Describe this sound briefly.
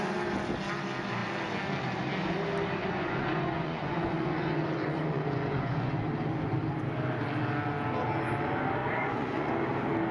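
A pack of mini stock race cars' four-cylinder engines accelerating.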